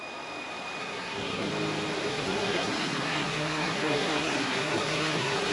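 Waterfall rushing, a steady noise of falling water that grows louder about one and a half seconds in.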